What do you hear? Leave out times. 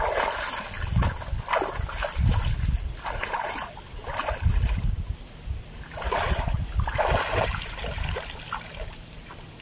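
Shallow muddy water splashing and sloshing in irregular bursts as a person wades and gropes by hand for fish.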